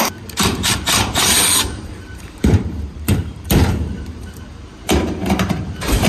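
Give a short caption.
Tool and metal-handling noise from taking down an old air handler.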